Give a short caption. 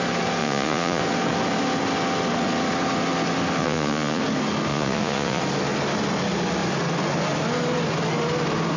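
An engine running.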